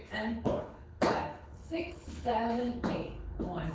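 A woman's voice calling out dance counts, over the taps and scuffs of cowboy boots stepping on a tile floor.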